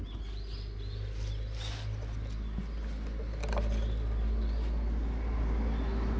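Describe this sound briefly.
Small birds chirping.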